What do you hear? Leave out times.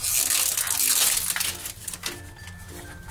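Foil wrapper crinkling and tearing as it is peeled off a small plastic blind box, with sharp clicks of the hard plastic box being handled.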